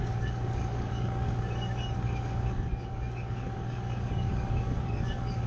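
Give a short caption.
Kubota tractor's diesel engine running steadily under load while pulling a wheel rake through hay, a deep hum with a steady high whine over it.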